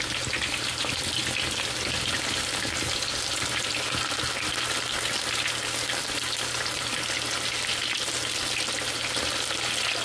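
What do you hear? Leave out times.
Chicken wings frying in hot oil.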